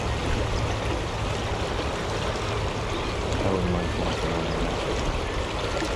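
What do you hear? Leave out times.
Steady rush of flowing river water, an even sound throughout.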